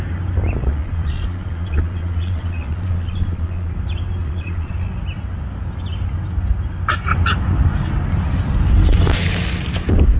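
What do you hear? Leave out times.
Steady low wind rumble on the microphone, with faint, scattered bird chirps.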